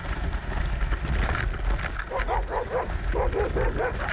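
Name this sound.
dog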